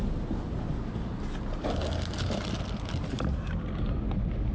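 Car parts being handled: small clicks and one sharp knock about three and a half seconds in, over a steady low rumble.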